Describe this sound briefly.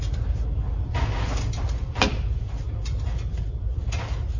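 A few faint, scattered clicks and taps of metal tooling being handled at the lathe's tailstock, as the center drill is swapped out for a drill bit, over a low steady hum.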